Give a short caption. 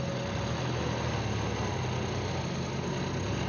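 John Deere 5310 tractor's diesel engine running steadily under load while its rear wheel spins in deep wet mud that the tractor is stuck in.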